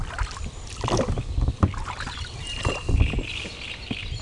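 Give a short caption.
Small boat being rowed: the oars dip in the water and knock irregularly in their oarlocks.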